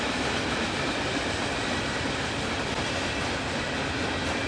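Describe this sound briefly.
Freight train cars rolling past with a steady clatter of wheels on the rails.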